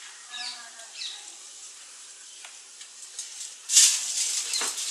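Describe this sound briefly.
Outdoor ambience of small birds chirping in short high calls.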